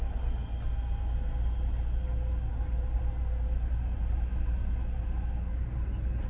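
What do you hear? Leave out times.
Dubai Metro train running along elevated track, heard from inside the car: a steady low rumble with faint, steady whining tones above it.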